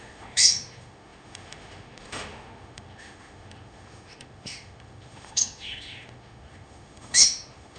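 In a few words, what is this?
lovebird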